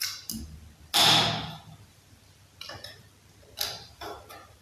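Small piece of sheet steel being set down and handled on a steel workbench top: a sharp clank about a second in, then several lighter taps and clicks.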